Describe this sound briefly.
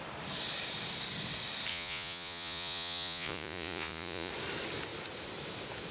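Backpacking canister stove.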